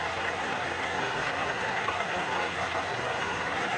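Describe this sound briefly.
Truck-mounted borewell drilling rig running steadily at work, its engine and air compressor making a loud, unbroken drone while water and rock cuttings gush out of the borehole.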